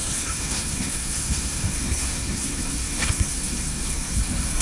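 Outdoor ambience: a steady low rumble and hiss, with a quick falling whistle right at the start and a few faint, short, sharp chirps about a second in, three seconds in and near the end.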